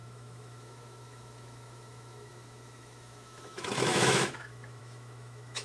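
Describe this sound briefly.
Consew 225 industrial walking-foot sewing machine with its clutch motor humming steadily.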